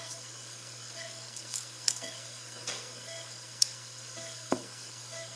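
Operating-room patient monitor beeping its pulse tone about once a second, six short even beeps over a steady low hum, with a few sharp metallic clicks from surgical instruments, the loudest about three and a half and four and a half seconds in.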